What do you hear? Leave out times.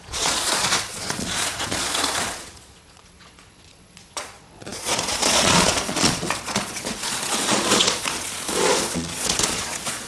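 Clear plastic protective wrap being pulled off a folding table and crumpled, crinkling irregularly.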